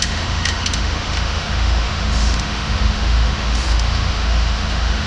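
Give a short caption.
A few scattered metallic clicks and clinks of a hand wrench working the bolts of a tractor's front-end-loader bracket, over a steady low hum and rush of shop machinery noise.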